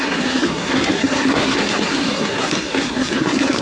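Mountain bike tyres rolling over a dirt trail strewn with dry fallen leaves: a steady crackling noise with many small scattered clicks and rattles from the bike.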